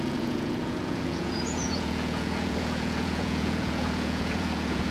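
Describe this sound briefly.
Small outboard motor on a 20-foot cabin cruiser running steadily, with water washing along the hull.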